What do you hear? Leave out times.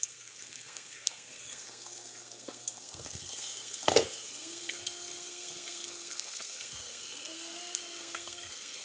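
Sweet pork longanisa sausages sizzling steadily in a nonstick frying pan, in their sugary glaze. Sharp clanks of pan and lid come a few times.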